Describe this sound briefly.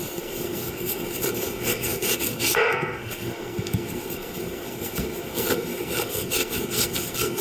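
Cleaver slicing through peeled raw taro root and knocking on a wooden cutting board: a run of small ticks.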